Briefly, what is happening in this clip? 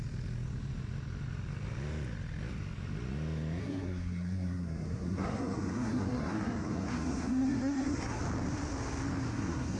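BMW motorcycle engine running under way, its revs rising and falling with the road, over steady wind rush on the microphone.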